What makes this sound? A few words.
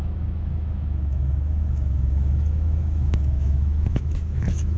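vehicle engine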